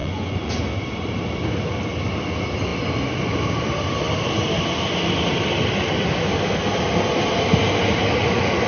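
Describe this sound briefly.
A train on the move through a station, its rumble getting steadily louder.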